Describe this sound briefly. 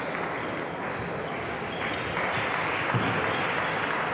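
Table tennis balls clicking sharply and irregularly off bats and the table during doubles rallies, over a steady hubbub of voices in a large sports hall.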